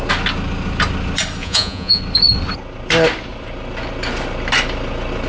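Metal clicks and clanks of a caravan's drawbar hitch and safety chains being coupled to a four-wheel drive, over a steady low hum like an idling engine. A brief high squeak comes about two seconds in.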